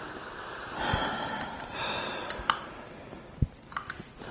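Sniffing the aroma of a porcelain gaiwan lid: two long, breathy inhales through the nose, about one and two seconds in, followed by a few faint clicks.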